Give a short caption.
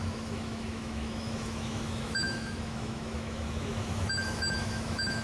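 1/12-scale GT12 electric RC cars racing on a carpet track: high motor whines rising and falling as cars pass, and short repeated beeps of the lap-timing system as cars cross the line, over a steady low hum.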